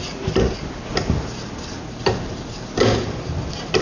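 A spatula scraping down the sides of a stand mixer's stainless steel bowl, with about six light, irregular knocks and taps against the metal.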